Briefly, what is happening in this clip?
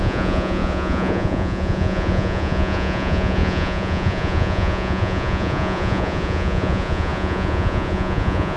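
Motorcycle engine running at a steady speed while riding, with wind and road noise.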